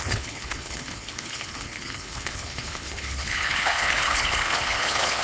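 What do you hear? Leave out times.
Eggs sizzling in a nonstick frying pan, a steady frying hiss.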